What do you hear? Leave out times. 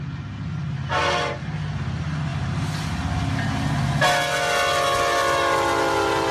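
Union Pacific diesel locomotives sounding a K5LA five-chime air horn for a grade crossing: a long blast, a short one.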